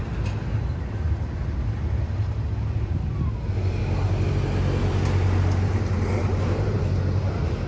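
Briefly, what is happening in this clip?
Several BNSF diesel freight locomotives passing at close range, their engines running with a deep steady drone over rolling wheel and rail noise.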